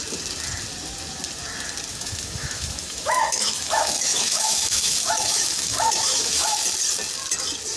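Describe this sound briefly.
Sliced onions sizzling in hot oil in an iron karahi over a wood fire.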